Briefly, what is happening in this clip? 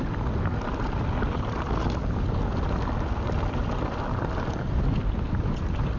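Wind on the GoPro's microphone and the rumble and rattle of a mountain bike rolling over a rough trail, with many small clicks and knocks from the bike and stones.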